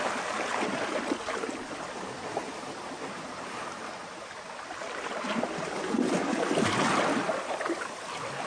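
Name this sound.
water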